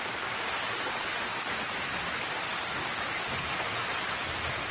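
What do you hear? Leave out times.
Steady rain falling on foliage and ground, a dense even patter.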